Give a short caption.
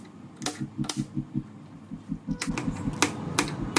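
Kitchen knife chopping green bell pepper on a plastic cutting board: a run of sharp, irregularly spaced taps, about nine strikes, as the blade hits the board.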